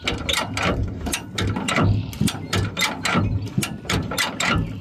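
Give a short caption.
A 1960 Ford original-equipment ratchet bumper jack being worked by its handle, its pawls clicking in a quick, uneven run as it lifts the rear of the car.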